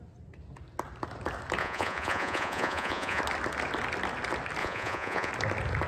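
Audience applauding: scattered first claps about a second in, swelling quickly into steady full applause.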